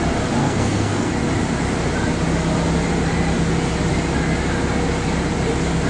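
Orion giga coaster's lift hill running as a loaded train climbs: a steady mechanical hum, with a low steady tone joining about two seconds in.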